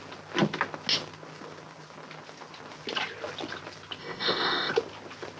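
A door handle clicks and the door knocks shut about half a second in, the knock the loudest sound. Later, a short spell of running tap water and splashing comes as a face is washed at a sink.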